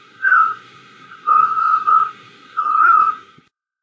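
A short whistled tune in three phrases: a brief falling note, then a run of wavering notes, then a last swelling note, stopping cleanly just before the end.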